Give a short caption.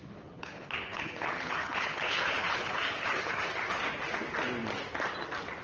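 A small audience applauding.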